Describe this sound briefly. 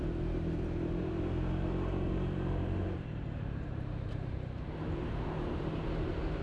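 Honda PCX 125 scooter's single-cylinder four-stroke engine running on the move through its automatic belt drive. Its pitch climbs as the throttle opens and drops back when it eases, several times over, above a steady rush of wind and road noise.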